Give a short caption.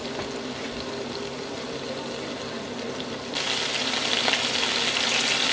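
Chilli paste frying in oil in a nonstick frying pan, sizzling while a slotted spatula scrapes and taps against the pan as it is stirred.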